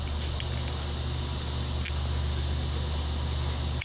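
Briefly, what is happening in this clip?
Outdoor background.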